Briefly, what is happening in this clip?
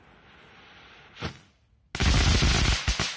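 Firework rocket motor hissing and spraying on its launch stand without lifting off.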